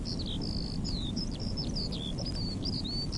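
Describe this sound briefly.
Eurasian skylark singing: a long, unbroken stream of fast, high chirps and whistled notes.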